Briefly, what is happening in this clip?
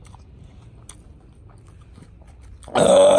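A man chewing a burger, with faint lip-smacking clicks.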